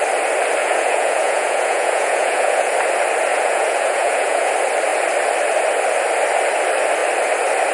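Steady hiss of static with no other sound standing out: the nest camera's audio noise, even and unchanging.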